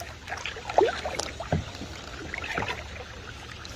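Kayak paddle strokes on calm water: scattered small splashes and drips of water falling off the paddle blades.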